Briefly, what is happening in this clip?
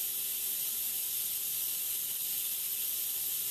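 Kiwa 510 Colt vertical machining center powered up with its table and spindle head moving: a loud, steady hiss.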